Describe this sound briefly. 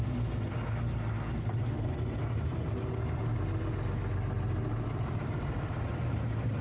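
Ashok Leyland truck's diesel engine running steadily as the truck drives along, heard from inside the cab.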